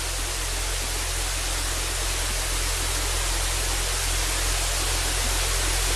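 Steady hiss of static over the room's audio feed, with a steady low hum underneath.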